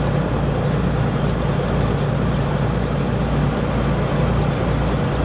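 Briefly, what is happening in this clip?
1977 Gleaner M2 combine running steadily.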